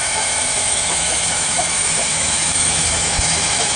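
Cordless battery-powered high-pressure water gun running, its small pump motor humming under the steady hiss of the water jet. One sharp click about three seconds in.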